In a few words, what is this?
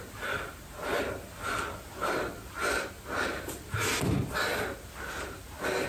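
breathing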